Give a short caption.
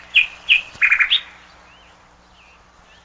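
A small songbird singing in short phrases of rapid chirps, one of them a quick even trill of about ten notes.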